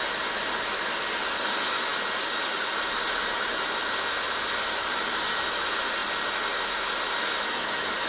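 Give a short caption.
Handheld electric hair dryer blowing steadily, a constant airy hiss with a faint steady high whine in it.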